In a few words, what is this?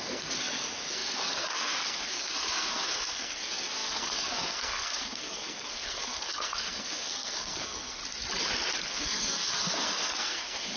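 lake waves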